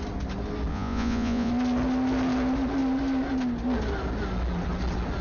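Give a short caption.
Peugeot 306 RWD rally car's engine heard from inside the cabin, pulling hard on a gravel stage.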